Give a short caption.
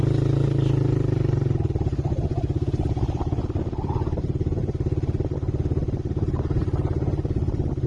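Suzuki motorcycle engine running as it is ridden.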